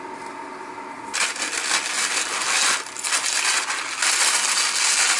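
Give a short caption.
Plastic cling film crinkling and rustling as it is pulled from its box and pressed tightly around a thick sandwich.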